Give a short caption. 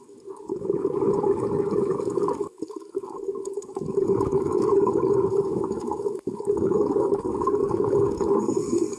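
Scuba diver's regulator exhaust heard underwater.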